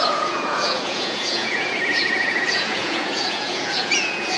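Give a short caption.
Outdoor birdsong.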